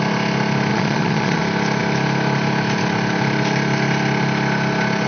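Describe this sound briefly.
Rebuilt Hino FM 8J truck diesel engine running at a steady idle.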